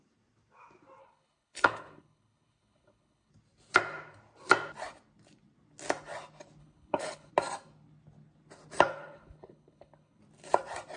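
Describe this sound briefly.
Kitchen work.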